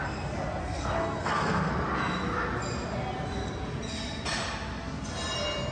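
A woman breathing hard while doing dumbbell goblet squats: short, forceful breaths a second or two apart.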